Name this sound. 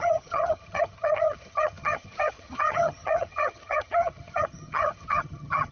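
beagle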